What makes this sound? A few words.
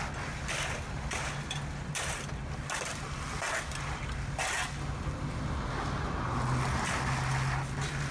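shovel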